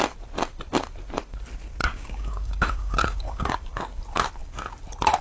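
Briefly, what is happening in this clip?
Close-miked biting and chewing of a white chalk bar: dense, crackly crunching as pieces snap off and are ground between the teeth.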